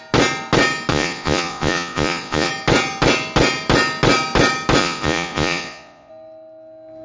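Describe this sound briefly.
One sharp metallic clang.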